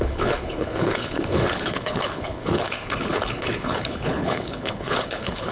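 Close-up crunching and chewing of crispy rice-crust (guoba) crackers, an irregular run of crisp crackles, with a low thump right at the start.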